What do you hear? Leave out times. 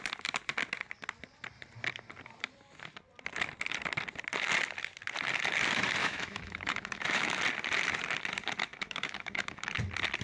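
Foil potato chip packets crinkling and crackling as they are handled and turned over by hand, an irregular rustle that swells and eases in stretches.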